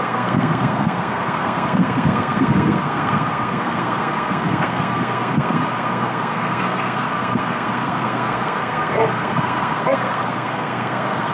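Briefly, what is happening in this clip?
A waiting crowd murmurs, with scattered voices and a steady high-pitched hum.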